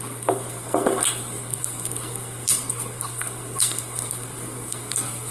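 Wet mouth smacks and clicks from eating chicken wings, a handful of short, sharp ones scattered through, over a faint steady low hum.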